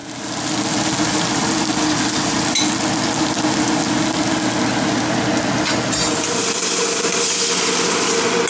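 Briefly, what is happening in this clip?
Diced peppers, green onion and dried chilies sizzling in a hot steel wok while a metal spatula stirs them, with many sharp clicks and scrapes of the spatula against the wok.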